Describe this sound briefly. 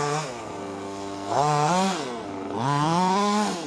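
An RC buggy's small two-stroke nitro engine racing around a dirt track, its revs rising and falling again and again as the throttle is blipped through the corners.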